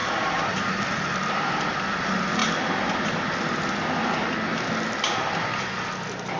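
Auger-filler pouch packing machine running steadily, with a sharp clack about every two and a half seconds as it cycles through forming, filling and sealing powder pouches.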